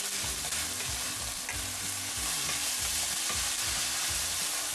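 Ground meat and lotus root slices sizzling in a non-stick frying pan as a wooden spatula stirs and scrapes them, with a couple of sharp clicks of the spatula against the pan.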